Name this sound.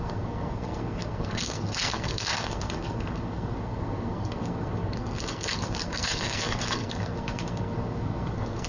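foil wrapper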